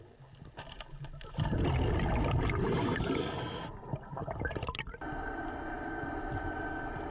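Scuba regulator exhaust bubbles rushing loudly past the diver's head for about two seconds, with a few sharp clicks after. About five seconds in, a steady motor hum with a fixed whine starts: the electric motor of a Tusa underwater diver propulsion scooter running.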